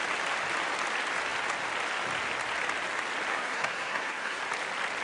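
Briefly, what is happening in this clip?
Applause from a crowd clapping.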